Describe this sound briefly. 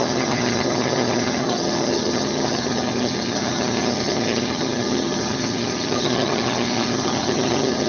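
Pressure washer running with a steady hum while its jet hisses against the aluminum hull and floor of a jon boat.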